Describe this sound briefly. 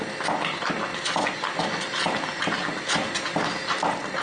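Wooden stirring stick knocking and scraping against the pot as thick maize-meal sadza is stirred hard, a fast, irregular run of clacks.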